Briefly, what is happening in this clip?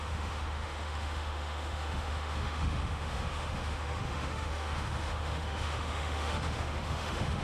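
A John Deere 6150R tractor's six-cylinder diesel engine works under load while pulling a reversible plough through the soil.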